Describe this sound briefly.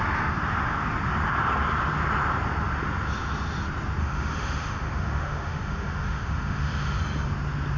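Steady low rumble of open-air background noise with faint distant voices.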